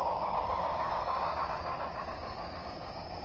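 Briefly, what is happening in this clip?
HO scale model train rolling along the layout's track, its wheels running on the rails.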